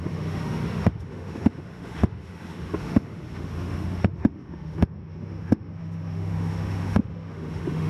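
Aerial fireworks shells bursting: about ten sharp bangs at uneven intervals of half a second to a second and a half, over a steady low hum.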